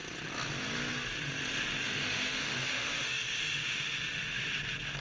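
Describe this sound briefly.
Dirt bike engines heard from onboard cameras, revving up and down.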